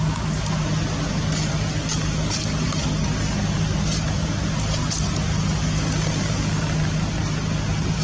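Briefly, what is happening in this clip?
A steady low hum with no break.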